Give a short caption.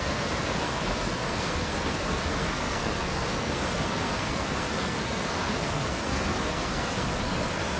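Whitewater of a fast mountain stream rushing over boulders: a loud, steady rush of water.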